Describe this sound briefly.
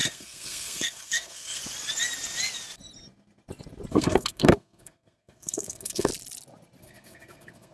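Angle grinder grinding stainless steel exhaust tubing.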